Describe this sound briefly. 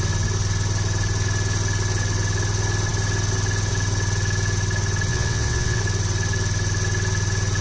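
Carbureted ATV engine being cold-started.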